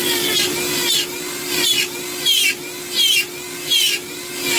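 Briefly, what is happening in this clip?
Dremel flex-shaft rotary tool running with a steady whine while its carving bur cuts hair lines into wood.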